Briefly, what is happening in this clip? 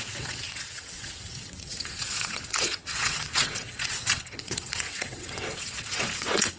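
Hands kneading, pressing and stretching a large batch of yellow slime: irregular sticky crackles, clicks and tearing sounds.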